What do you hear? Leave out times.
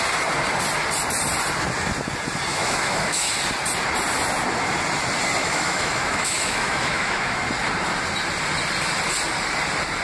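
New York City Subway R62-family train pulling into an underground station and slowing as its cars roll past, a steady rumble of wheels on rail. Several brief hissing bursts sound as it brakes.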